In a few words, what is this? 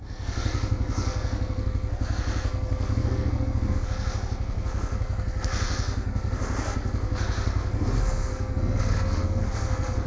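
motorcycle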